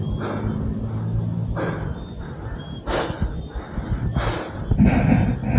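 Heavy breathing close to the microphone, about one breath a second and louder near the end: a man out of breath from climbing steep stairs.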